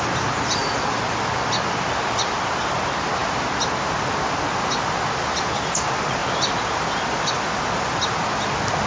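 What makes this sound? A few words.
bird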